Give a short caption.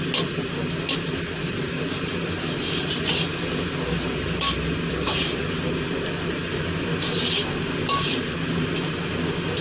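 A utensil is stirring and scraping in a pan, with about seven sharp taps and knocks against the metal, two of them ringing briefly. Underneath is a steady sizzle of ginger frying in a little oil.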